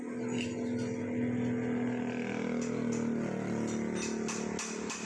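A motor vehicle engine running steadily, its pitch sinking slowly before it fades. Regular sharp taps, two or three a second, start near the end.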